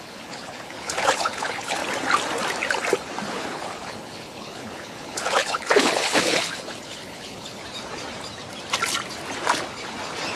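Shallow water splashing and trickling as a wading egret stirs it up and strikes at small fish. It comes in three short bouts, the loudest about five and a half seconds in.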